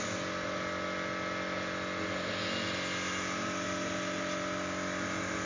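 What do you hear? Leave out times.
Air compressor motor running steadily under the hiss of a compressed-air spray gun spraying wood polish, the hiss swelling and easing as the trigger is worked in passes.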